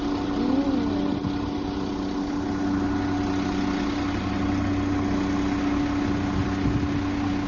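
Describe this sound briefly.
West Midlands Railway diesel multiple unit idling at the platform, its underfloor engine giving a steady, unchanging hum.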